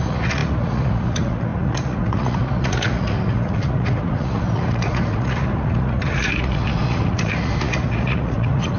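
Plastic model-kit sprue being handled and shifted on a cutting mat: scattered light clicks and taps of the styrene parts, over a steady low hum.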